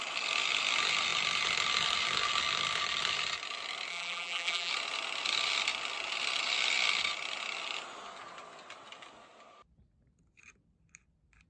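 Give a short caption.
Electric angle grinder switched on and running with a steady whine while grinding steel, its edge cutting into the jaw stop of an adjustable wrench to widen its opening. It is louder in spells.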